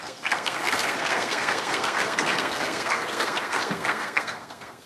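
Audience applauding, starting just after the start and dying away near the end.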